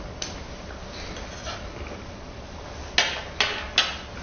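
A utensil clinking and scraping against a small camp pot while eating: one sharp clink about half a second in, light scraping, then three quick clinks near the end.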